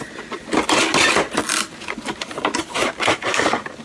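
Cardboard box and packaging being handled and opened: a run of scrapes, rustles and sharp clicks, loudest about a second in and again near three seconds.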